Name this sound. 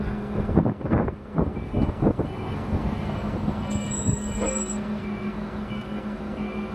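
backup alarm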